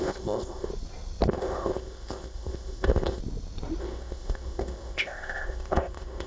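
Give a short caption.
Close-miked eating sounds.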